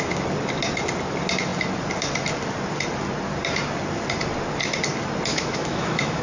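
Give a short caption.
Small glass-and-metal Stirling engine being turned over by hand to get it running: irregular light metallic clicks and clatter from the flywheel and piston linkage.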